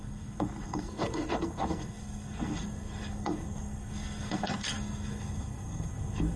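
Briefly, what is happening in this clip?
Hammer tapping on the inner CV joint of a Nissan LEAF drive axle to knock it out of the gearbox: about ten sharp metal knocks at uneven intervals.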